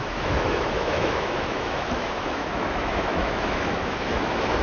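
Sea surf breaking on a rocky shore below, a steady wash of waves, with wind buffeting the microphone.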